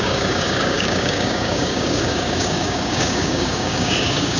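Steady outdoor background noise with a faint murmur from a gathered crowd.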